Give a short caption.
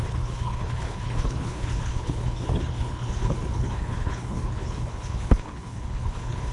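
Wind buffeting the microphone, a steady low rumble.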